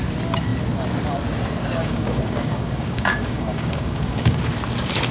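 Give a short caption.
A steady low hum runs under scattered sharp knocks and clatter of people moving about with gear, with faint indistinct voices.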